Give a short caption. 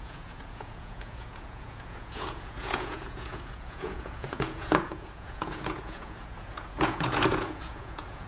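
Copper tubing knocking, tapping and scraping against a plastic bucket as a coil is worked into it and out through a hole near the bottom. The taps are scattered and irregular, over a steady low hum.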